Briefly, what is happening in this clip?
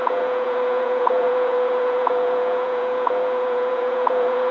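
WWV shortwave time signal heard through static on a Sony ICF-7600D radio.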